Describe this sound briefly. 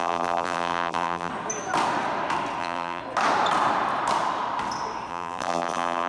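Big-ball paddleball rally.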